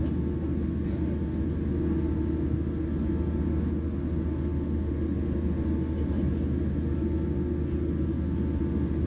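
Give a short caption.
Steady drone of a jet airliner's engines at idle, heard inside the passenger cabin, with a low rumble and a faint steady whine.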